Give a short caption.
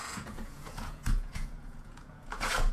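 A foil trading-card pack wrapper being slit and torn open by hand, with irregular crinkling and sharp clicks.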